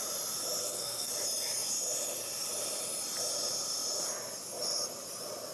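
Hospital nebulizer hissing steadily as it feeds medicated mist through corrugated tubing into a baby's mouthpiece, with soft breaths pulsing about every half-second. A small click near the end.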